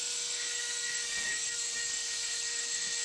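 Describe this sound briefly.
Homemade CNC router's spindle running at a steady high-speed whine as its bit carves a lettering groove into a wooden board. A higher tone comes and goes over the whine.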